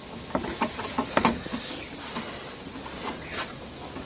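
Handling sounds on a workbench: a scatter of light clicks and knocks as hard plastic and metal parts are moved about, busiest in the first second and a half and thinner after.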